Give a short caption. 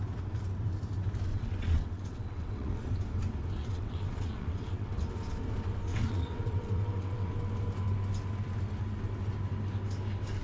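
Scania OmniLink city bus running, a steady low drone throughout.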